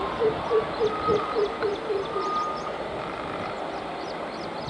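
A bird calls a quick series of about eight short, low hoots, roughly three a second, falling slightly in pitch. Small birds chirp high above it over a steady background rush.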